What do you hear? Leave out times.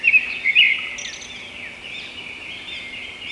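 Pack of African wild dogs twittering over a carcass.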